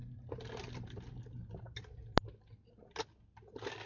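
Sipping a drink through a straw from a plastic cup: quiet sucking and liquid sounds over a faint low hum. A single sharp click a little past halfway is the loudest sound.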